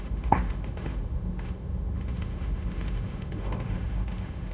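A single sharp metallic clink with a short ring about half a second in, like metal knocking against the steel roof frame, over a steady low background rumble.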